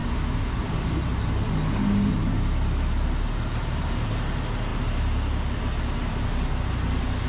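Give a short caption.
Semi truck's diesel engine running steadily as the truck rolls slowly, heard from inside the cab as a continuous low drone with road noise over it.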